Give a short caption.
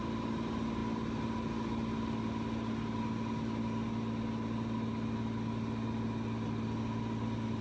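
Small propeller airplane's engine droning steadily in cruise, heard from inside the cabin as a constant low hum with a fainter higher tone above it.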